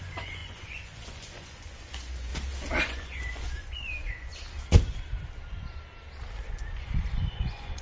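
A sawn tree trunk dropped onto a lawn, landing with one sharp thud about four and a half seconds in, followed by a few softer knocks as it settles. Birds chirp in the background.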